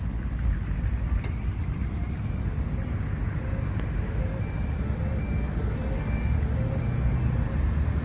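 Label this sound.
car engine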